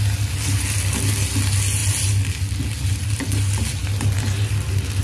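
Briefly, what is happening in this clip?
Green beans, rice vermicelli and tofu sizzling steadily in a nonstick frying pan while a wooden spatula stirs and scrapes through them, with a few faint ticks of the spatula against the pan. A steady low hum runs underneath.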